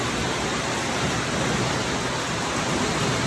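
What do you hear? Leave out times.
Steady rushing water noise from an indoor spa's hot tub and pool.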